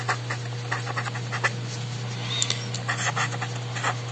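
Felt-tip pen writing on paper: faint, quick scratchy strokes as letters are written, over a steady low hum.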